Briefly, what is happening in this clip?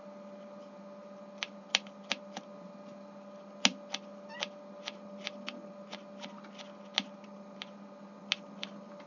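Kitchen knife cutting carrots into sticks on a plastic cutting board.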